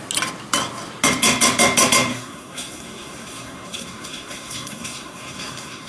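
MRE spoon stirring a drink in a metal canteen cup, knocking against the cup: a few light clicks, then a quick run of about six ringing clinks over a second, then only faint small ticks.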